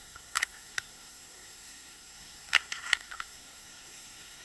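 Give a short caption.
Three short clusters of sharp clicks and taps heard underwater over a faint steady hiss.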